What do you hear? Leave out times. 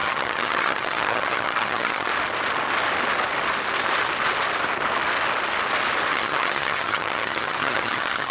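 Steady road noise from a vehicle driving along a paved street: an even hiss of tyres and air.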